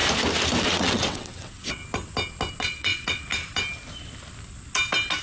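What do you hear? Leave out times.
Wet concrete being screeded: a long straight board worked back and forth along the top of the forms, scraping through the concrete in fast, even sawing strokes with a couple of short pauses.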